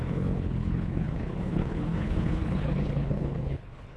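Competition trials motorcycle engine working a section, its note rising and falling with the throttle. Just before the end it drops off abruptly to a quieter, more distant engine sound.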